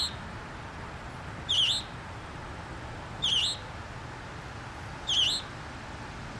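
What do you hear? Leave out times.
Fledgling scarlet tanager calling.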